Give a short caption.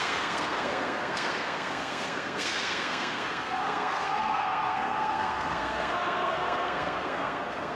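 Ice hockey play: players shouting and calling to each other, skates and sticks scraping on the ice, and repeated thuds and knocks from the puck and bodies hitting the boards.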